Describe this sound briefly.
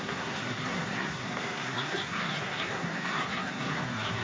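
A brood of mallard ducklings peeping: many short, high peeps, several at once at times, scattered throughout.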